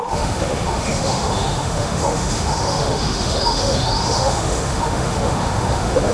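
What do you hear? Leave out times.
Several birds chirping and calling in short, repeated high notes over a low steady hum.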